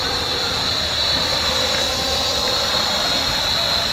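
Parrot AR.Drone quadcopter's four electric motors and propellers running in flight, a steady high-pitched whine.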